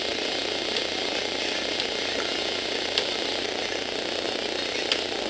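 Small Lego Power Functions electric motor whirring as its gear drives a Lego Technic pin rack along a beam track. A sharp click comes every second or two.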